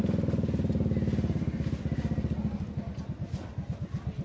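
Small motorcycle engine running at raised revs, then easing off so that its individual firing beats come through slower and clearer, settling toward idle.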